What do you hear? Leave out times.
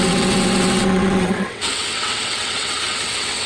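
Sandblasting cabinet in use: a loud, steady hiss of compressed air and abrasive from the blast nozzle over a humming motor.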